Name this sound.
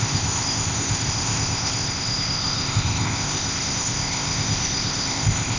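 jet engine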